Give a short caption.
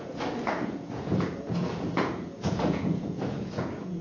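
Footsteps on a wooden plank floor at a slow walking pace.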